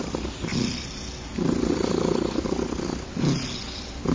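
Domestic cat purring up close: a faint, finely pulsing low rumble in stretches, easing off twice between breaths.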